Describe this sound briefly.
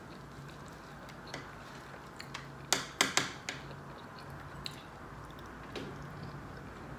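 Eating sounds: quiet chewing and a fork tapping and scraping on a serving platter while food is cut.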